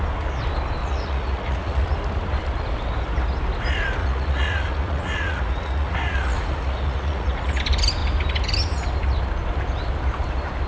Schweizergarten, Wien, Österreich - Schweizer Garten
ambience of Schweizer Garten at the lake - constant traffic hum in the background, birds, dogs, pedestrians passing by - recorded with a zoom Q3